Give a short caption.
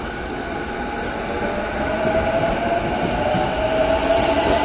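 E233-5000 series electric train standing with a steady hum.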